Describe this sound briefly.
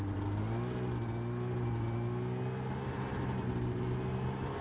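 Yamaha snowmobile engine running under way, its note dipping and recovering several times with speed.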